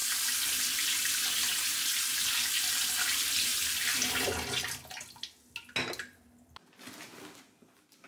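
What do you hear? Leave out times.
Tap water running into a stainless steel sink while a soap dispenser is rinsed under the stream.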